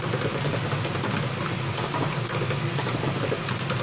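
Computer keyboard being typed on slowly: an irregular run of faint key clicks, one a little louder about two and a half seconds in.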